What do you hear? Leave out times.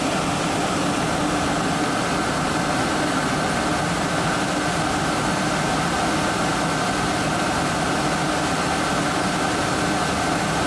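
Boeing 777-200's Rolls-Royce Trent jet engines heard from inside the cabin.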